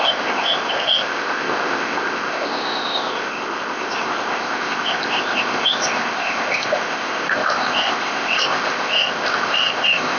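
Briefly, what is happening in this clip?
Shallow river running over stones: a steady rush of water, with small birds chirping and scattered sharp clicks.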